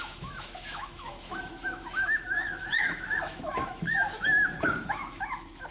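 A litter of young puppies crying: many short high-pitched cries overlapping one another, thickest from about one and a half seconds in, with a few sharp knocks among them.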